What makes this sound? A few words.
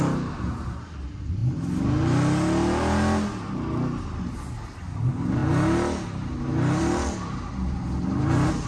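car engine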